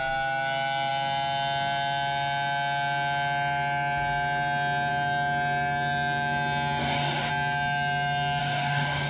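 Outdoor civil-defense tsunami warning siren with a large horn, sounding a steady, unbroken tone of several pitches at once: the alert that a tsunami is approaching.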